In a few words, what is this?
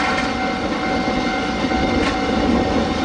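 level crossing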